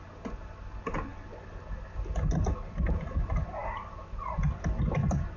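Typing on a computer keyboard: irregular key clicks, busiest in the second half, used to look up a player.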